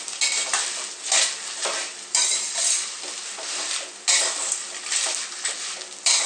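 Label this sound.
spatula stirring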